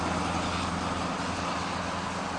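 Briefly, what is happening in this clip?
Scania R500 truck's V8 diesel with straight vertical exhaust stacks, driving away.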